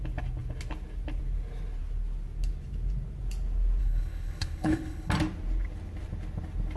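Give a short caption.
Drill running in a few short spurts.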